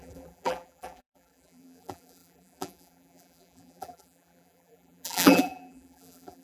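A metal utensil clinking and scraping on a stainless steel plate as a steamed idli is cut open: several light taps, then a louder scrape against the plate near the end.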